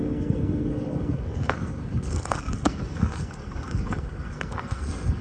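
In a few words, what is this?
footsteps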